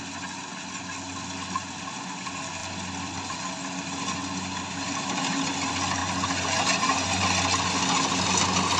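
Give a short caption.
Kubota rice combine harvester's engine running steadily under harvesting load, growing steadily louder as the machine comes closer.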